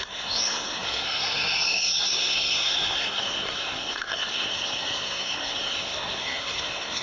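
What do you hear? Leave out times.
A garden hose with a pistol-grip spray nozzle sprays a steady hiss of water into a bucket sieve, washing seal scat. Many short, high chirps and rising calls of seabirds sound over it.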